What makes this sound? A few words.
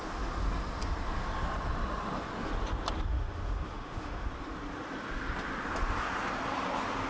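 tram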